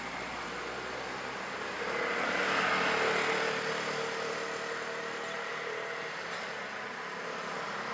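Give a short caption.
Street traffic noise from a moving ride.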